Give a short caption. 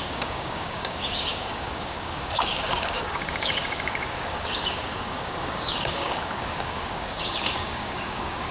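Canoe on the water: the paddle dipping and water sloshing against the hull.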